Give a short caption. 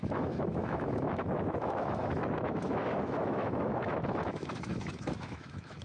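Wind rushing over an action camera's microphone on a fast-moving mountain bike, with the clatter of tyres over dirt and loose stones and the bike rattling.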